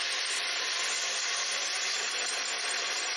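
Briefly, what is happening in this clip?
Miniature model band saw running steadily, its small brushed DC motor and 3:1 spur gear reduction giving a steady high whine, while the thin 15 tpi blade cuts small pieces of pine.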